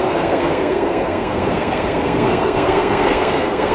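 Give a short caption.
New York City subway car running through a tunnel, heard from inside the car: a steady, loud rumble of wheels on rail, with scattered clicks as the wheels cross rail joints.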